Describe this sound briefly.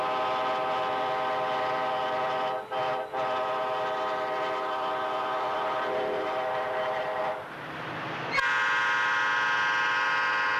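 Amtrak passenger locomotive's air horn sounding a chord in several long blasts with brief breaks and one short one.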